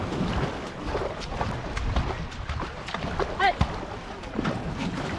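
Paddles of a racing canoe pulling hard through the water in a sprint, with splashing and water rushing along the hull, and wind buffeting the microphone. A short vocal call cuts in about three and a half seconds in.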